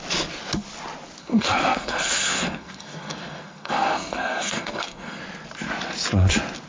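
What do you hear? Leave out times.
Intermittent clicks, clinks and rustling as a Garrett metal detector is handled and its shaft adjusted shorter, plastic and metal parts knocking together.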